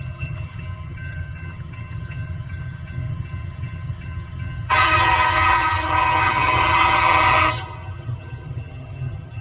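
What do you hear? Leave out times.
Locomotive air horn blowing long blasts for the grade crossing as the train approaches.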